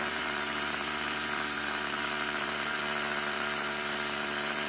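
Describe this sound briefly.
Makita DHR242 18 V brushless SDS-plus rotary hammer test-running with a freshly fitted stator.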